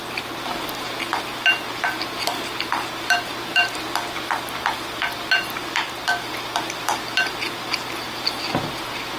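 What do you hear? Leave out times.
Wooden spoon knocking and scraping against a ceramic bowl while scooping up the last of the food.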